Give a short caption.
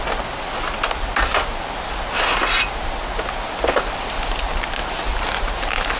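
Fabric carry case rustling and crinkling as the rolled-up aluminum tabletop of a camp table is packed into it, with scattered sharp clicks and light rattles from the aluminum pieces, in uneven short bursts.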